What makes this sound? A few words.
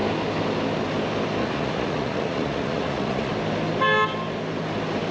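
car horn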